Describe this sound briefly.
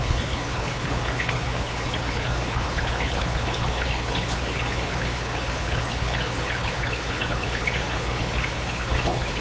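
Steady trickling and splashing of running water, flecked with small drips, over a low steady hum.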